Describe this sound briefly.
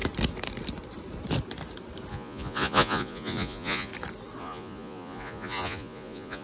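Foil-lined trading card pack wrapper crinkling and crackling as it is torn and crumpled by hand, in irregular bursts of crackle.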